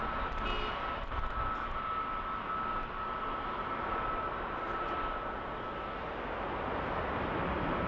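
Airbus A350-900's Rolls-Royce Trent XWB turbofan engines running as the airliner rolls along the runway: a steady jet rush with a high whine through it. It dips a little about halfway and builds again near the end.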